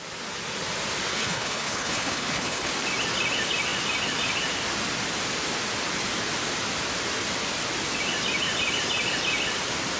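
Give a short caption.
Waterfall rushing steadily.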